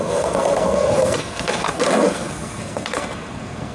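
Skateboard wheels rolling on a concrete path, then a run of sharp clacks of the board on the ground a little over a second in, a brief roll, and one more clack about three seconds in.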